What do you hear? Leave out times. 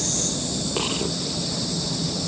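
Steady high-pitched chorus of summer insects buzzing.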